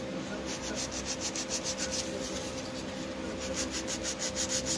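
Hand nail file rubbing back and forth across an acrylic nail in quick strokes, about five a second, in two spells: the nail being filed into shape.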